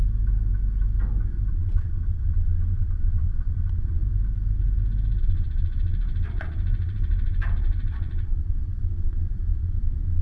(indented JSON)
{
  "title": "Utena, Lithuania, loops of rusty wire",
  "date": "2018-09-20 18:50:00",
  "description": "debris. some loops of rusty wire. contact mics.",
  "latitude": "55.52",
  "longitude": "25.58",
  "altitude": "98",
  "timezone": "Europe/Vilnius"
}